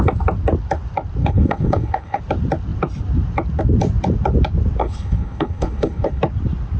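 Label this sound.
knocking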